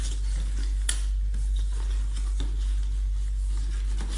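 Cardboard gift box and its paper packaging being handled and opened, with scattered rustles and a sharp click about a second in, over a steady low hum.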